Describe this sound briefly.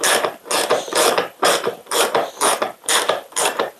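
Socket ratchet wrench clicking as it runs the nut down on the mini bike's seat bolt.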